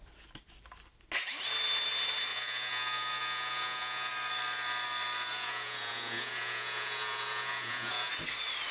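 Cordless angle grinder with a cutting disc cutting through a steel M12 bolt to take its head off: a loud, steady whine with hiss that starts about a second in, and drops in level near the end.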